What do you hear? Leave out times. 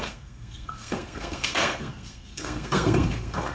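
Plastic toy track parts and their cardboard packaging being handled.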